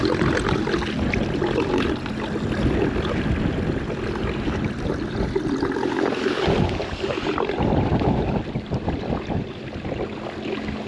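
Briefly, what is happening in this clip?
Wind buffeting the microphone and choppy water against a kayak hull, with a steady low hum underneath from a side-mounted Watersnake TS24 24-lb-thrust electric trolling motor driving the kayak along.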